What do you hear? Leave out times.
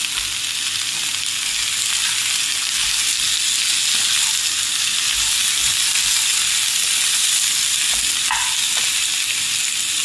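Vegetables sizzling steadily as they are stir-fried in a nonstick wok.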